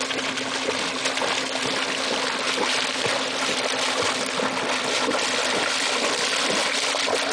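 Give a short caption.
A German shepherd wading and trotting through shallow river water, her legs splashing.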